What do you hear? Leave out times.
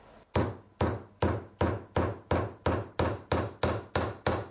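Hammering.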